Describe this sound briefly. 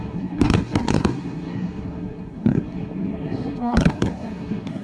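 Aerial fireworks bursting in a string of sharp bangs. Some come singly.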